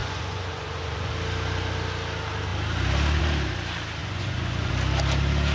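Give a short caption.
Jeep Wrangler engine crawling in low gear over rough trail, its revs swelling and falling in repeated bursts of throttle.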